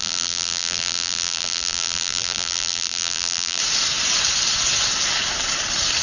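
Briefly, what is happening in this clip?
Beef steak searing in a cast-iron skillet over a wood fire.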